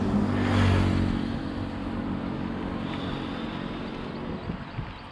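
Motorcycle engine running close alongside, loudest in the first second and then fading as it draws away, over road and wind noise.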